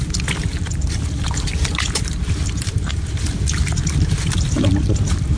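Hands patting and smoothing wet mud, with small wet squelches and clicks and one sharper click near the middle, over a steady low rumble.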